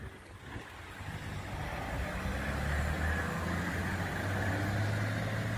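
A white SUV driving past on the street: engine hum and tyre noise growing louder to a peak in the middle, then fading near the end.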